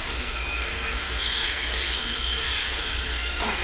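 Electric facial cleansing brush with a sensitive-skin head running against the face, its small motor giving a faint whine that wavers in pitch, over the steady hiss of a running tap.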